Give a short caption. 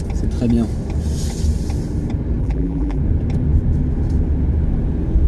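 A car driving, heard from inside its cabin: a steady low rumble of engine and road noise.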